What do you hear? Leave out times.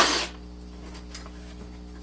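Tools and parts being handled in a truck's engine bay.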